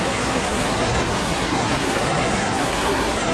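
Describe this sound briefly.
Steady rushing water, a continuous even roar like a waterfall or fast stream, with no change in level.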